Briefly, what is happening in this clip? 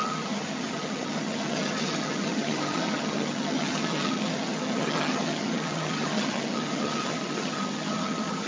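Heavy diesel earth-moving machines (wheel loaders working sand) run steadily.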